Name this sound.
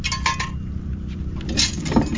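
anchor splash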